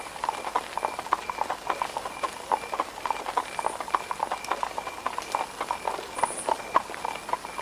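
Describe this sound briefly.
Horse hooves clip-clopping steadily on cobblestones, a continuous patter of small hoof strikes.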